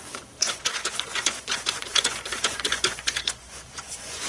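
Hand screwdriver driving screws into a battery chainsaw's plastic housing: a quick, irregular run of clicks.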